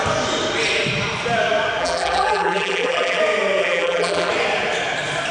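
A basketball bouncing on a hardwood gym floor during play, with players' voices calling out across the court, all echoing in a large hall.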